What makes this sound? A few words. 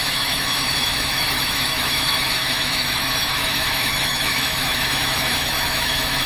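sawmill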